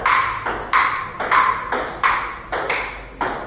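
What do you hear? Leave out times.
Table tennis rallies.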